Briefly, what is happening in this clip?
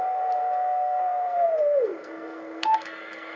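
Yaesu all-mode transceiver's receiver hiss on the 2 m band in CW mode while the dial is tuned.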